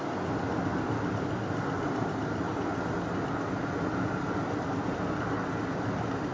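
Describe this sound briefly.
Steady drone of a Boeing 747's jet engines on final approach with the landing gear down.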